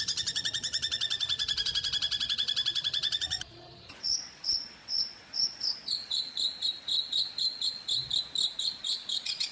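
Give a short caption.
Masteran bird-training recording: a rapid, unbroken high trill that steps up and down in pitch.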